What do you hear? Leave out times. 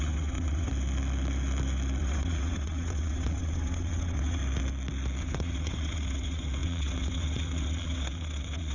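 Stick (SMAW) arc welding with a 7018 low-hydrogen rod: the arc crackles and sizzles steadily as the bead is run, over a low steady hum.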